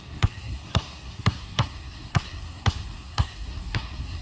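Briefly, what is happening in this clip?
Basketball dribbled on an outdoor concrete court.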